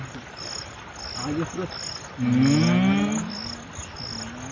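Insects chirping in a steady, even rhythm, about three high chirps every two seconds. A brief voice-like call rises over them about halfway through.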